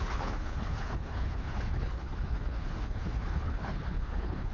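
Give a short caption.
Steady road noise of a car driving at speed on an expressway.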